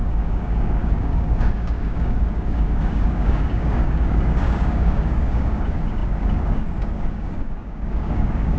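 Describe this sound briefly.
Bus engine and road noise heard from inside the cab while cruising on a highway: a steady low drone with no distinct exhaust pops.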